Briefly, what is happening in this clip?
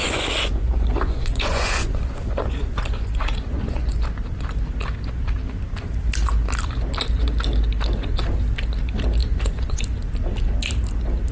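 Close-miked eating sounds.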